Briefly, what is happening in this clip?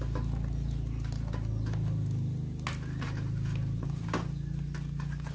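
Banana leaves rustling and crinkling as they are folded around a mound of sticky rice, with scrapes and taps on a metal tray.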